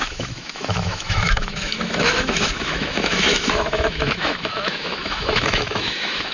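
Footsteps and scuffs of several people climbing a dirt path, with scattered sharp knocks and voices talking in the background.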